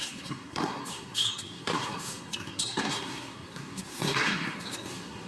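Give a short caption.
Tennis rally on an indoor hard court.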